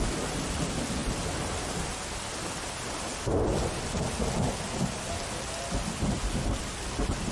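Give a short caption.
Thunderstorm: steady rain with repeated thunder.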